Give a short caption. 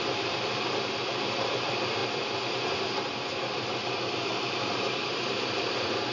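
Drill press running steadily while a center drill is fed into a cast indexing wheel, drilling the last of its 72 evenly spaced holes.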